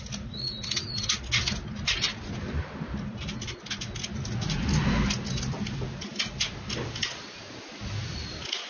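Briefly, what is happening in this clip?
Tin snips cutting through a used angle-grinder abrasive cutting disc, a run of sharp snips at irregular intervals as the disc is trimmed down into a small round wheel.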